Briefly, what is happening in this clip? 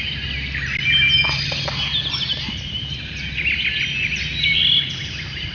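Dawn chorus of many songbirds, dense overlapping chirps and trills, over a low steady hum.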